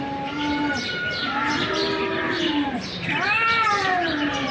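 A cat yowling in long, low, drawn-out calls, three in a row: the first held steady, the second rising and falling, the last sliding down in pitch.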